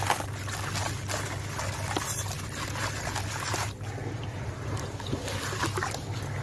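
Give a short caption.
Hands crushing a gravelly sand-cement chunk: a steady hiss of grit and powder pouring and trickling into the tub, broken by several sharper crunches as pieces break.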